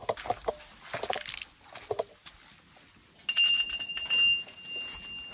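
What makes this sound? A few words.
bell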